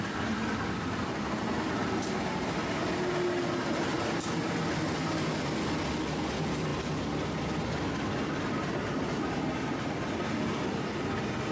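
Passenger train rolling past along a station platform: a steady rumble of steel wheels on rail, with a few sharp clacks as the carriages cross rail joints, and the diesel locomotive's engine running beneath it.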